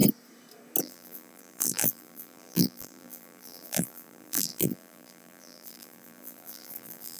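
Computer keyboard keys struck one at a time, about nine separate clacks at an uneven, slow pace, with a pause of a couple of seconds before a last keystroke near the end; a line of text is being typed, partly deleted with backspace and retyped.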